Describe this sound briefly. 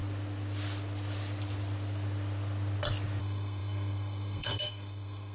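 A metal spoon clinking against a glass bowl of melted chocolate.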